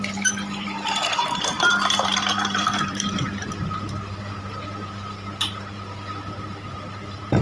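Milky liquid poured from a glass jug into a tall glass over ice cubes, splashing and clinking for about three seconds. A sharp knock near the end.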